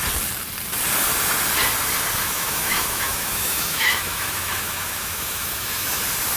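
Smashed ground-chuck patties piled with thin-sliced onions sizzling steadily on a hot flat-top griddle, with a few short scrapes of a metal spatula as the burgers are flipped.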